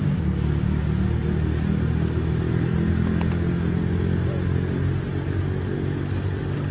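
A steady low engine hum, as of a vehicle running, with a few faint clicks.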